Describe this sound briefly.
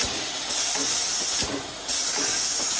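Rotary bottle-cap liner inserting machine running on compressed air.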